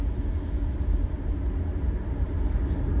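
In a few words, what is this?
car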